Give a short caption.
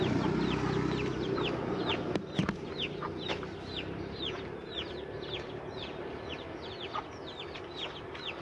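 Chickens.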